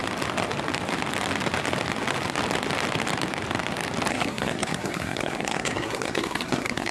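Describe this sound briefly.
Steady rain falling: an even hiss with a dense patter of individual drops.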